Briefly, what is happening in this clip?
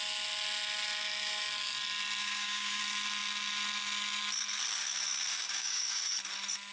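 Dremel rotary tool with a stone grinding bit running at steady speed, grinding and widening the transfer ports inside a 47cc two-stroke pocket bike cylinder.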